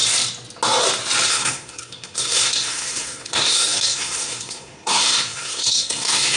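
Metal spatula scraping along a metal wok, tossing crisp fried cassava chips and anchovies into chili sambal. It comes in repeated strokes, each starting sharply and fading, roughly one to one and a half seconds apart.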